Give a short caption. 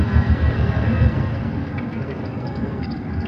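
Low, uneven rumble of a vehicle running.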